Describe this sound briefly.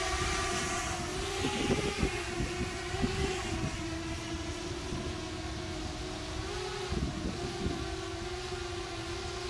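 Eight-motor cinelifter FPV drone (Xnova 2812 motors, 8-inch three-blade props) in flight: a steady propeller hum whose pitch wavers slightly as the throttle shifts, over a low rumble.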